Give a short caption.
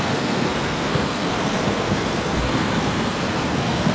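Fast-flowing floodwater rushing steadily, an even, unbroken noise with no letup.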